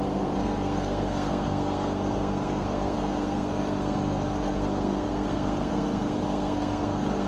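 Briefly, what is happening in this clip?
Steady engine drone and road noise inside the cabin of a moving vehicle cruising at an even speed.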